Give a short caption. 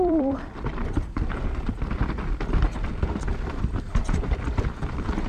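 Mountain bike rolling fast over a loose, rocky trail: the tyres crunch and knock on stones and the bike rattles with irregular clatter, over a low wind rumble on the microphone.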